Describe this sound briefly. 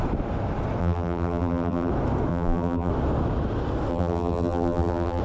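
Steady wind rush and road noise from riding a motor scooter in traffic, with the scooter's engine running evenly underneath.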